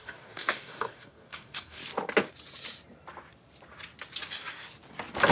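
A front door being opened and shut, with a few light clicks of the latch and handling, and the louder sound of the door closing near the end.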